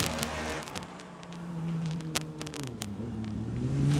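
A motor vehicle engine running, its pitch dropping about three seconds in and rising again near the end, with a few sharp clicks over it.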